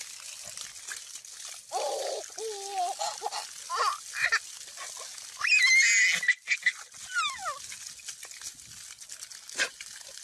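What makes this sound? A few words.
baby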